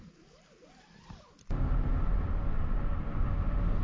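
A quiet, faint stretch, then an abrupt cut about one and a half seconds in to a loud, steady low rumble.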